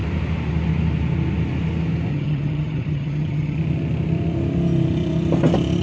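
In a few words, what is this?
motor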